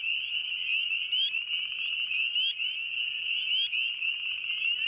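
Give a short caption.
Spring peeper chorus: a dense, continuous high-pitched ringing of many frogs calling at once. Through it, one nearer peeper repeats short, rising 'peep' calls.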